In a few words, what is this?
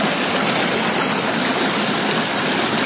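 stream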